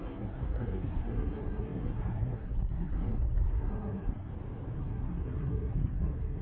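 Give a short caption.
Boeing 737-800's twin CFM56-7B jet engines at takeoff thrust.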